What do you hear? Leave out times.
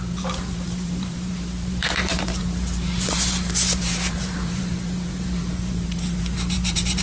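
Marker tip scratching on a paper sticker label in quick repeated strokes as a drawing is coloured in, over a steady low hum.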